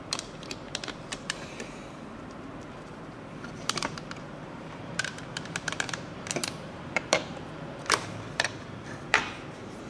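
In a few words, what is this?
plastic toy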